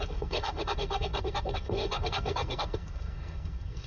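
A coin scraping the coating off a scratch-off lottery ticket in rapid back-and-forth strokes, about eight a second, stopping about three seconds in.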